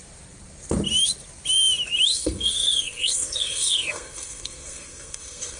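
Indian ringneck parakeet whistling a run of rising and falling notes for about three seconds, preceded by a sharp click about a second in and with another click midway.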